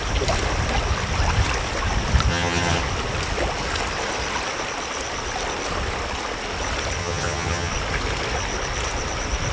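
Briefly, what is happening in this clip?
Moving water sloshing and trickling.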